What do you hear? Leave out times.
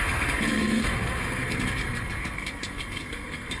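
Dirt bike engine revving up and dropping back again and again as it is ridden along a rough trail, with the bike clattering over bumps.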